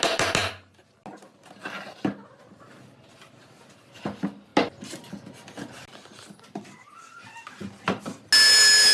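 Woodworking sounds: a rapid run of clicks that stops about half a second in, then quiet knocks and rubbing of wood. Near the end a power tool starts up with a steady, loud, whining noise.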